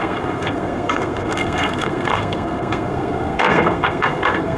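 Scattered light clicks of metal tongs and kitchen utensils, with a short clatter about three and a half seconds in.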